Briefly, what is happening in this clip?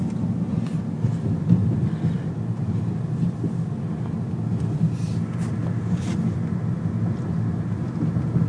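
Car cabin noise as the car pulls away from a stop and drives on.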